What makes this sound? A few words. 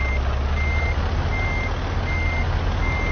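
reversing alarm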